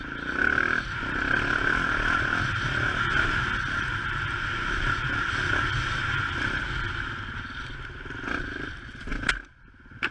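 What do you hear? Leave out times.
Dirt bike engine running while riding a rough dirt track, its level rising and falling.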